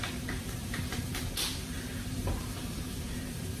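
Salisbury steak patties frying in a pan, a faint steady sizzle, with a few light clicks in the first second and a half, the sharpest about one and a half seconds in. A steady low hum runs underneath.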